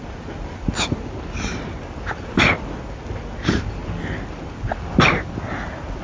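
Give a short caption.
A run of small, stifled hay-fever sneezes into tissues, with sniffles between them.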